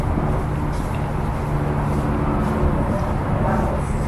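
Steady low hum of distant road traffic, with faint soft footsteps on sand coming through at a regular pace.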